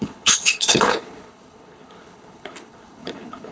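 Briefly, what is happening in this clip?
Utility knife blade cutting and scraping through the copper wire ends that stick out of a pass-through RJ45 connector, in a string of short bursts with pauses between, along with small handling clicks. The wires are hard to cut even with a brand-new blade.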